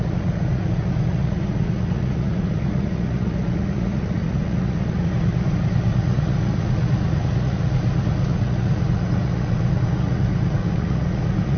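Lexus GS300's 2JZ-GE 3.0-litre inline-six engine idling steadily with the hood open, still cold from a cold start in below-freezing weather.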